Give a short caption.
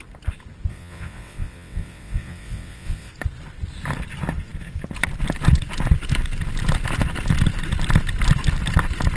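Mountain bike ridden down a rough dirt trail: tyres rumbling over the ground and the bike rattling and knocking over bumps.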